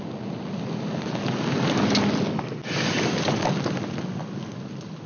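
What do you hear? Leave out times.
A Toyota Land Cruiser with a 5.7-litre V8 drives by on a gravel road. Engine noise mixes with the crunch of tyres on gravel and the clicks of flung stones.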